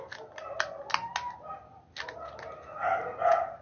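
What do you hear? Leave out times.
Crinkling and small clicks of a thin lid being peeled off a used plastic coffee capsule by hand.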